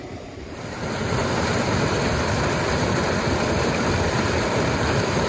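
Rushing water of a small stream cascade pouring through a rock channel: a steady, loud rush that comes in about half a second in.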